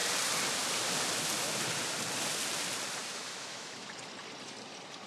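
Sea swell washing over a rock ledge: a loud rush of foaming surf that slowly dies away.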